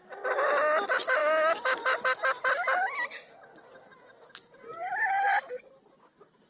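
Hen clucking in a fast run of calls for about three seconds, then one longer call about four and a half seconds in. The hen is in the middle of laying an egg.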